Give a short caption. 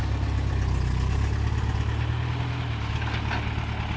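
Engine of an old John Deere tractor with a sugarcane grab loader, running steadily as the grab releases its load of cane and lifts back up.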